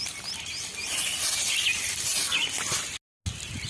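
Small birds chirping in the scrub: many short, high, rising notes repeated every fraction of a second, over faint crackles. The sound drops out completely for a moment about three quarters through.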